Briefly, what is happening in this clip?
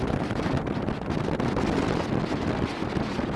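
Wind buffeting the microphone on a moving motorcycle, an uneven rushing noise over the bike's engine running underneath.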